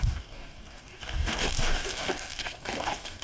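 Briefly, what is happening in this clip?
A hooked snakehead splashing at the water's surface as it is reeled in and lifted out.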